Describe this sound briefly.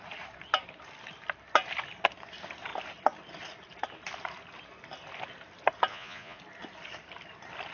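Hand mixing raw chicken pieces with spice paste in a stainless steel bowl: irregular wet squishes and sharp clicks as the meat is squeezed, turned and knocked against the metal.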